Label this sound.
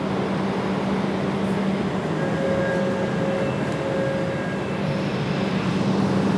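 metro train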